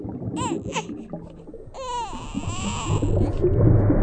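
A newborn baby crying in a few short wailing cries, over a low rumbling background that grows louder near the end.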